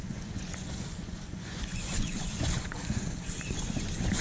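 Wind buffeting the camera microphone on an open boat, a constant low rumble, with a few irregular knocks in the second half, the loudest near the end.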